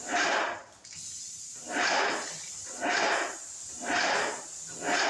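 Graco airless spray gun spraying oil-based primer in short passes: a hiss about half a second long, about once a second, six times, with a longer pause between the second and third.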